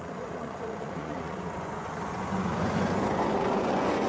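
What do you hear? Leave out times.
A motor vehicle's engine running with a steady low hum.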